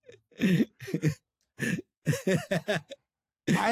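Men laughing in a run of short bursts, ending in a longer laugh near the end.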